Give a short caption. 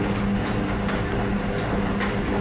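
Front-loading washing machine running.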